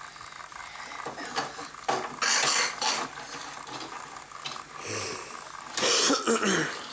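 Two short bouts of coughing, each a few quick coughs, about three and a half seconds apart, over a steady background hum.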